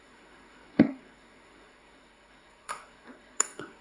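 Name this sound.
knocks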